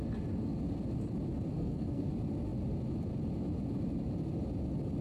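Steady low roar of an Airbus A320-214's CFM56-5B turbofan engines and rushing air, heard inside the passenger cabin during the climb after takeoff.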